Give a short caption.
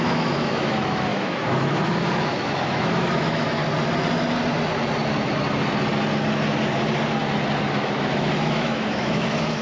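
Diesel engine of a heavy yellow Kirovets articulated tractor working under load as it drives through deep mud.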